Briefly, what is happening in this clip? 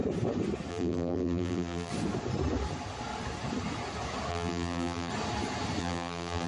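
City street noise with a motor vehicle engine running steadily.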